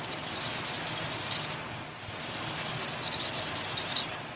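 Felt-tip marker shading back and forth on flip-chart paper: faint, quick scratchy strokes, about seven a second, pausing briefly about two seconds in and again near the end.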